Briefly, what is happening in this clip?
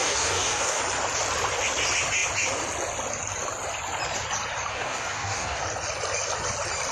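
Fast-flowing river water rushing over a low earthen bank, a steady rushing wash.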